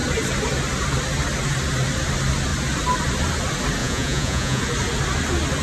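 Steady background hum and hiss, even throughout, with no distinct events.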